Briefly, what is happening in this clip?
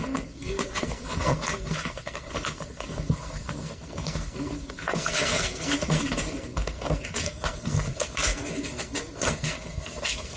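Kittens' claws scratching and scrabbling on cardboard as they climb and paw at a box, a steady run of irregular light scratches and taps.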